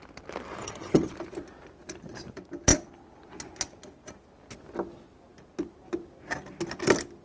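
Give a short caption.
Irregular clicks, taps and rattles of small metal screws and a screwdriver being handled against a metal softbox speed ring.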